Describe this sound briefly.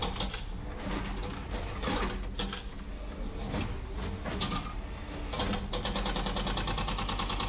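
Excavator-mounted hydraulic breaker hammering on broken concrete, over the excavator's diesel engine running under load, heard from inside the cab.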